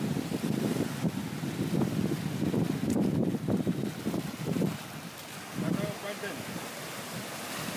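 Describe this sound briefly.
Small waves washing over a rocky shore, with wind buffeting the microphone.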